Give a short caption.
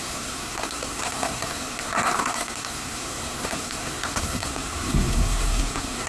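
Handling noise: faint, irregular light clicks and taps as a cardboard-and-plastic toy-car box and the camera are held and moved.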